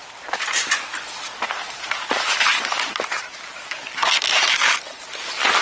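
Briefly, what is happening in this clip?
Footsteps on dry, stony dirt.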